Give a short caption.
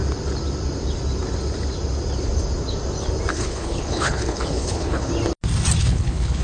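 Outdoor garden ambience: a steady low rumble with a few faint short bird chirps and insect sounds.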